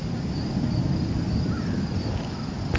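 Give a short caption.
Gusty storm wind rumbling unevenly on the microphone, rising and falling, over a steady pulsing chirr of insects.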